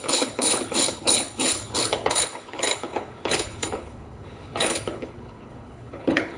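Hand ratchet working a screw into a plastic headlight housing: a steady run of sharp metallic clicks, about three a second, that slows and stops about three and a half seconds in, followed by two single clicks.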